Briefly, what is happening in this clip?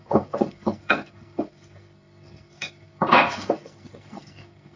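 A white mixing bowl clattering and knocking on a stone counter as hands work flour into a soft dough, in several short clusters of clicks.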